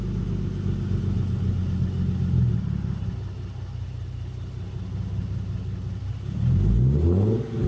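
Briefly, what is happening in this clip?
Hyundai Genesis Coupe 3.8 V6 with headers, test pipes in place of the catalytic converters, and a cat-back exhaust that keeps its mufflers. The engine starts up and holds a raised idle.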